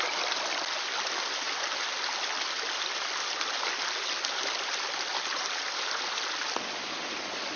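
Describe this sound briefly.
Small forest brook rushing and splashing over mossy rocks in a little cascade, a steady water sound.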